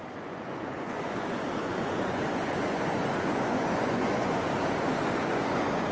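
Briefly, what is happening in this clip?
Fast-flowing river water rushing steadily, the river running high with snowmelt.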